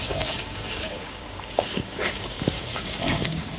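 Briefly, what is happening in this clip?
Rows of packed matchsticks burning and catching one after another, a hissing crackle broken by a few sharp pops.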